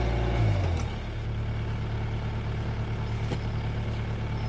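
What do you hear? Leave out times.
Mini excavator's diesel engine running steadily at a fixed throttle.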